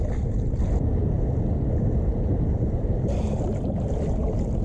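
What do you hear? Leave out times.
Wind buffeting the microphone of an action camera held low over choppy floodwater.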